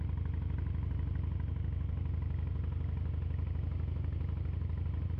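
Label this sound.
motorcycle engine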